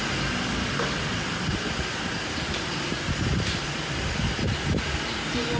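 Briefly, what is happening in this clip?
Steady low mechanical rumble and hum, like a motor vehicle engine running, with a couple of faint clicks.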